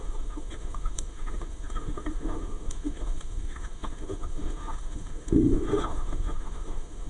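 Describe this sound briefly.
Muffled underwater water noise picked up by a submerged camera.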